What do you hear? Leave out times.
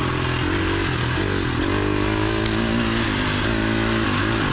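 Dirt bike engine being ridden hard, its pitch rising and falling over and over with throttle and gear changes.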